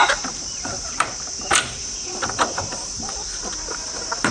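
Steady high-pitched chorus of insects, crickets by their sound, with a few sharp clicks and knocks from working the latch and opening the wooden shed door of the chicken coop, the last about four and a half seconds in.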